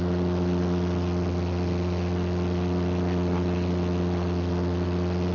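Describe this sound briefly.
Cabin noise of a de Havilland Canada DHC-6 Twin Otter in flight.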